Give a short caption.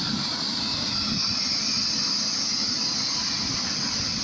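Helicopter turbine engine running on the ground.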